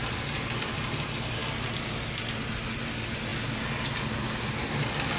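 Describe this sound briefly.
N scale model trams running on their track: a steady whirr of small electric motors with light, irregular clicking and crackle from the wheels on the rails.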